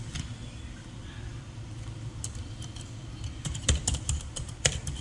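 Computer keyboard keystrokes: a few scattered taps about halfway through, then a quicker run of keys near the end, over a faint low hum.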